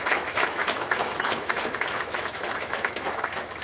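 Audience applauding: many hands clapping densely, tapering off near the end.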